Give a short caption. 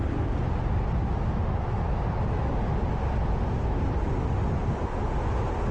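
Car driving along a road: steady tyre and engine noise.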